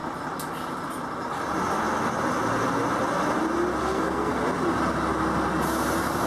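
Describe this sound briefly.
Jelcz 120MM/2 city bus heard from inside the passenger cabin.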